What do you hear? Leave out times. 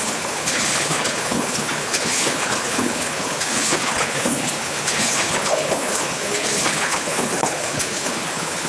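Foliant Pollux 760 SF film laminating machine running: a steady, dense mechanical hiss and rattle from its rollers and sheet feeder, with faint ticking.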